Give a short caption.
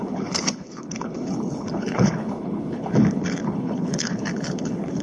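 A whitemouth croaker being unhooked by hand on a plastic kayak deck: scraping and sharp knocks of hands, fish and tackle against the hull.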